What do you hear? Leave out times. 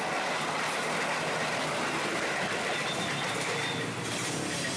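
Locomotive-hauled passenger coaches rushing past close by, their steel wheels clattering rhythmically over the rail joints.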